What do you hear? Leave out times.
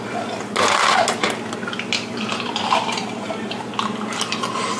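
Small clicks and clinks of dishes and utensils being handled.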